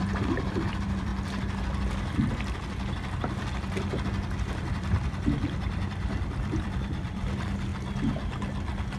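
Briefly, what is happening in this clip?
Small waves lapping against the side of a boat in irregular soft slaps, over a steady low hum.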